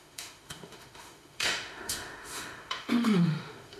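Boiled crab-leg shell being cracked and pulled apart by hand: a handful of sharp cracks and clicks, the loudest about one and a half seconds in.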